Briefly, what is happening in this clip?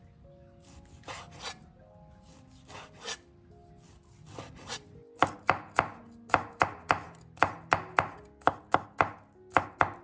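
Chinese cleaver chopping on a wooden cutting board: a few scattered knocks.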